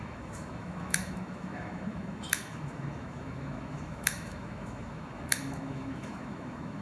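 Scissors snipping a piece of plastic drinking straw into fine fringe: four sharp snips, spaced a little over a second apart.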